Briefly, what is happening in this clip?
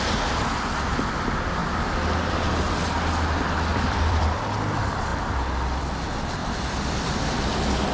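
Steady city street traffic: cars and other vehicles passing with continuous road and tyre noise.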